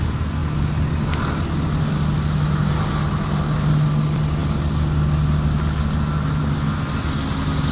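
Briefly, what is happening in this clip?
Steady low mechanical hum, even and unchanging.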